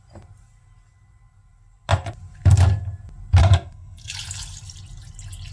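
Three dull knocks about two, two and three quarters and three and a half seconds in, then a kitchen tap running into a sink, with drips.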